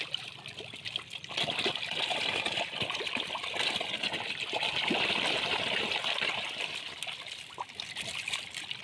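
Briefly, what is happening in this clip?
A crowd of catfish thrashing and splashing at the water surface: continuous churning, slapping water that swells and fades.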